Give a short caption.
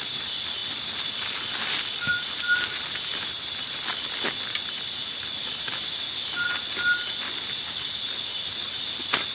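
Night insect chorus.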